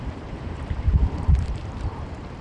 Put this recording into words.
sound of creek mixing with waves of San Francisco Bay.. As much as I have got excited about discovery of crawfish in a creek at the campus, I have got equally sad about how much the place where Strawberry creek meets a SF Bay is polluted. Once marsh with willow patch and shellmound, now concrete tube with enourmes amount of plastic debris all over.. Efforts are made to clean and restore this area, lets hope and thank to anyone who helps with it